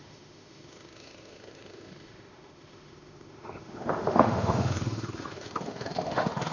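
Small motorbike engine passing close by over a wooden plank bridge deck, with the boards knocking and rattling under the wheels. The sound swells up about three and a half seconds in and stays loud to the end.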